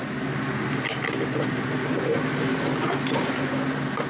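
A handful of sharp, small clicks and ticks, the first the loudest, as small screws and a screwdriver are handled while fitting screws into the aluminum case, over a faint steady hum.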